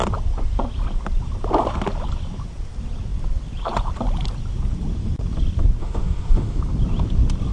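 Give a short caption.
Wind buffeting the microphone aboard a kayak, a steady low rumble.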